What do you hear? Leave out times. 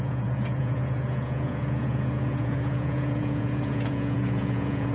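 Shantui SD16 crawler bulldozer's diesel engine running steadily under load as the dozer pushes earth.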